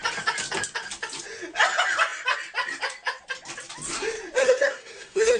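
A person laughing in repeated bursts of chuckles, which grow stronger in the last couple of seconds.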